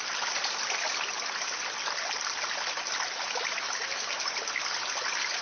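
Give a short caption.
Small rocky stream running: water trickling and splashing over stones into a pool, a steady, even rush.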